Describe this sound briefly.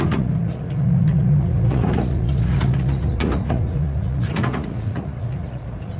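Knocks, clicks and scrapes of door glass and its window regulator being worked inside a Squarebody C10 door, the regulator turned with locking pliers clamped on its shaft.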